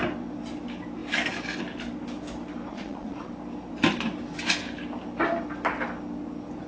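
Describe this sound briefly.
A mixing bowl and a cooking pot clicking and knocking against each other and the counter as chopped kale is moved by hand from one to the other: about a dozen scattered light knocks at irregular intervals, over a steady low hum.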